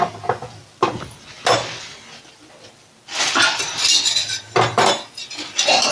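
Spoon clinking and tapping against a bowl as spice powders are spooned into gram flour: a few separate sharp taps in the first half, then a busier run of clinks and scraping near the end.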